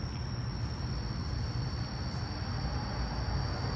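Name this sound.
cricket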